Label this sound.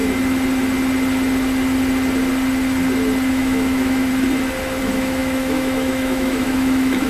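hum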